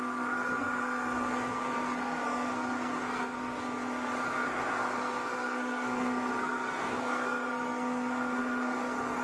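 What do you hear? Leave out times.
Seibu New 101 series electric train running, heard from inside the front motor car's cab: a loud, steady whine from its traction motors, holding one pitch at a constant speed, over the rumble of the wheels on the track.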